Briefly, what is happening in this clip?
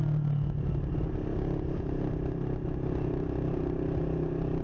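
CFMoto 400NK motorcycle's 400 cc parallel-twin engine running on the move.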